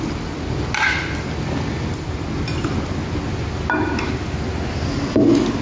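Plates and cutlery clinking and knocking a few times over a steady low background rumble: short ringing clinks about half a second in and around three and a half seconds in, then two louder, lower knocks near the end.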